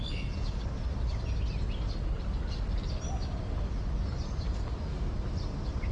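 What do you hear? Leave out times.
Birds chirping on and off, short high calls scattered throughout.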